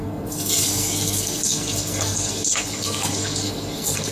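Bitter gourd slices hitting hot oil and sizzling as they start to deep-fry. The sizzle starts about half a second in, with sharp crackles and pops through it.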